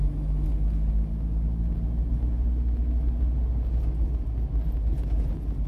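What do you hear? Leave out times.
Chevrolet Chevette's four-cylinder engine heard from inside the cabin while driving, the revs climbing and falling as it accelerates and changes gear.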